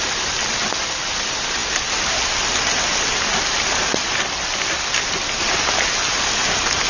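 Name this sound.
rain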